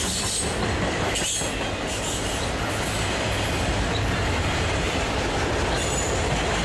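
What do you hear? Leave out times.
Freight cars of an intermodal train carrying highway trailers rolling past close by, with a steady rumble and clatter of steel wheels on rail.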